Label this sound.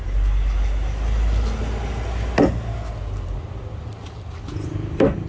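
axe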